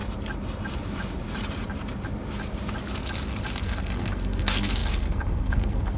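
Plastic food bags rustling and crinkling as they are handled, with two short louder crinkles about two and a half and four and a half seconds in. Under it runs a steady low hum inside the car, and a faint even ticking about three times a second.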